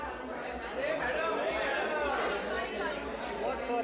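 Chatter of several voices talking over one another, with no clear words. A low rumble comes in underneath at the very start.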